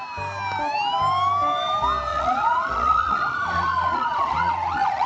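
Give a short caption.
Several fire-engine sirens sounding together.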